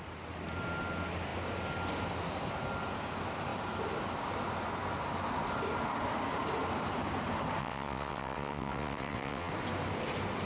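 Steady rumble of road traffic crossing a bridge, with a low, even engine hum over the first few seconds.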